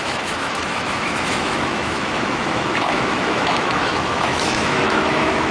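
Steady outdoor background noise with a few faint footsteps on pavement as the camera carrier walks.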